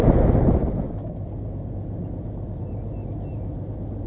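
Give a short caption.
Evinrude 200 outboard-powered boat running at speed, a loud rush of engine, wind and water.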